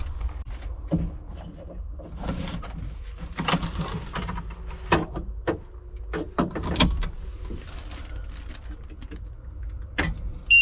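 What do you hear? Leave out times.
Inside the cab of a Takeuchi TB235-2 mini excavator.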